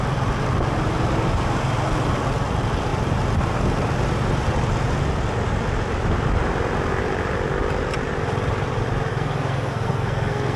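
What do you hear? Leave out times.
Steady vehicle and road noise: a low rumble.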